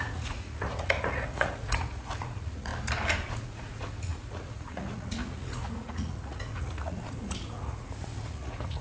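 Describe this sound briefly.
Close-up eating sounds: chewing, with the light clicks of metal chopsticks against dishes and the grill grate, over a steady low hum.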